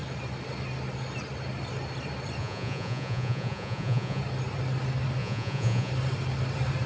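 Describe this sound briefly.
Diesel locomotive approaching, its engine a steady low drone that grows gradually louder.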